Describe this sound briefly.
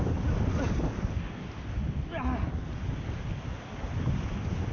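Whitewater rapids rushing loudly around an inflatable kayak, with the paddle splashing into the waves now and then and wind buffeting the microphone.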